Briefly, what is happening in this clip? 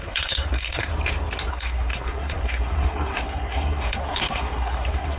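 Prairie dog nibbling and crunching a piece of dry food held in its paws: quick runs of small crisp crunches, over a steady low hum.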